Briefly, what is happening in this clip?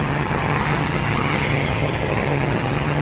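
Roadside traffic on a highway: motorcycle tricycles and other vehicles drive past with their engines running over steady road noise.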